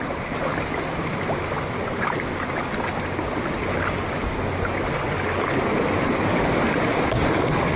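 Water lapping and dripping around a kayak's hull as it floats, with scattered small splashes and a single sharp knock near the end.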